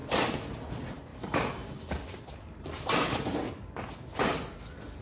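Badminton rackets striking a shuttlecock back and forth in a rally: four sharp hits about a second and a half apart, the third the loudest.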